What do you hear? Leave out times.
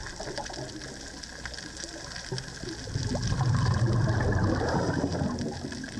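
Underwater recording of a scuba diver's regulator exhaust bubbles: several long bursts of bubbling over a steady water hiss.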